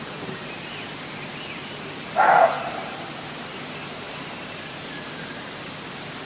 Каптаруны, Беларусь - The Roe
The roe is screaming in nearby Sleepy Hollow
collection of Kaptarunian Soundscape Museum